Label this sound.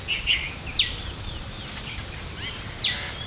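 bird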